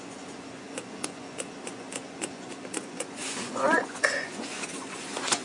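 Light ticks and taps as a clear plastic gridded ruler is shifted over fabric on a cutting mat, then fabric rustling as the cloth is gathered up, with a sharp click near the end. A short vocal sound comes about three and a half seconds in, over a steady low hum.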